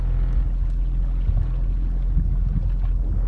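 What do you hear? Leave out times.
Honda 225 outboard motor running steadily with a boat moving through the water.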